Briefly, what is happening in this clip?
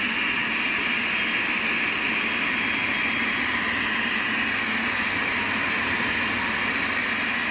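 Electric food processor motor running steadily at speed, its blade grinding coarse, spiced raw beef mince into a fine paste.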